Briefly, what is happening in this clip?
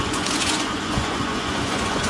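A paper shopping bag and a plastic packet rustling as they are handled, over a steady low machine-like hum.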